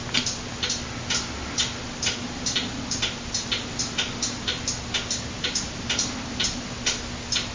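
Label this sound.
ticking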